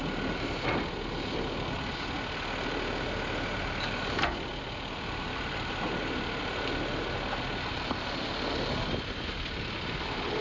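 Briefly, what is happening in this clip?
New Way automated side-loader garbage truck running, with the packer compacting a futon in the hopper.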